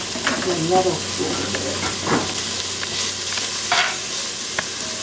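Diced raw bacon sizzling in a hot cast iron Dutch oven with no added fat, rendering its own fat, in a steady hiss. A utensil scrapes and clicks against the pot bottom several times as the pieces are stirred.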